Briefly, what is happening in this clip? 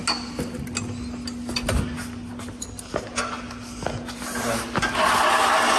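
Metal hand-tool clicks and taps as a wrench works the nuts on a gyroplane's rotor-mast fittings.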